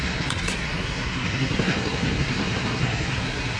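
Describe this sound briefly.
Steady low rumble of city street traffic.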